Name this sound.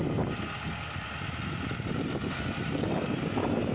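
wheel loader engine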